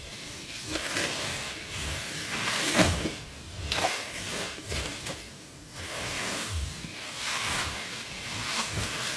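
Corn leaves and stalks rustling and crackling in swells of a second or two as a person pushes through the rows carrying an armful of harvested corn plants.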